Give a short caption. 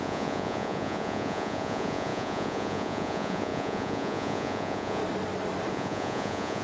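A CNC shaping lathe for porcelain insulators and its hydraulic power pack running steadily. It is a constant machine hum with several steady tones under a loud, even rush of noise, with no pauses or changes.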